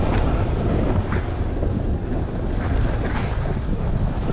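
Heavy wind buffeting on a camera microphone carried by a rider moving fast downhill, with a few brief scrapes of edges on packed snow.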